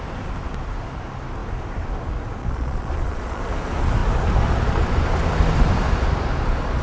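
City street traffic: a steady rumble of passing cars and engines, growing louder about halfway through.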